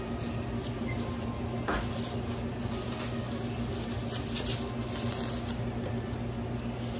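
Steady electrical hum of restaurant kitchen equipment, such as refrigeration and ovens, with a single sharp knock about one and a half seconds in.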